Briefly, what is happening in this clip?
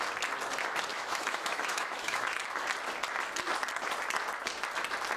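A room full of wedding guests applauding.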